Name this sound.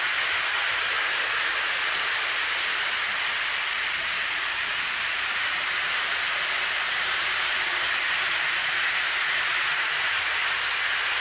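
model train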